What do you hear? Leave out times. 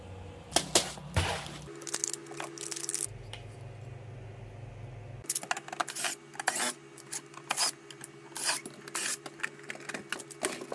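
Cordless driver taking screws out of an old plastic cassette-player case.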